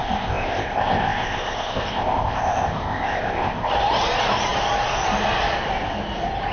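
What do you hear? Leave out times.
Radio-controlled short course trucks racing on a dirt track: motor whine and tyres scrabbling on dirt, swelling several times as trucks pass close.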